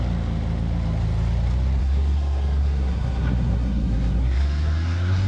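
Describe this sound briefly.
Car engine revving up and down again and again under load, with three long bursts of hiss as the wheels spin on rough off-road ground.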